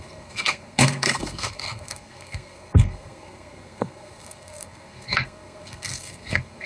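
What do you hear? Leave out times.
A blade and a thin plastic pry card clicking and scraping along the edge of a Huawei Y9a's back cover as its adhesive is worked loose, with scattered taps and rubbing of hands and tools on the phone.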